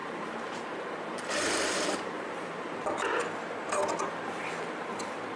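Sewing machine motor humming steadily while the work is handled. A short burst of noise comes about one and a half seconds in, and a few sharp clicks and knocks follow around the three- and four-second marks, the loudest just after three seconds.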